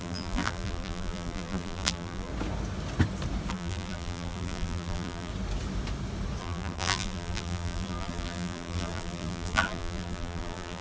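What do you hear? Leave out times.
Steady low hum inside a parked airliner's cabin, with a faint steady tone, broken by a few sharp clicks and knocks from overhead bins and luggage as passengers stand up to leave.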